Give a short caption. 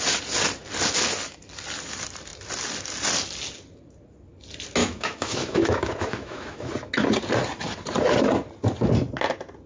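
Hands handling plastic and cardboard packaging, rustling in irregular spells broken by short pauses, with a few sharper, louder crackles.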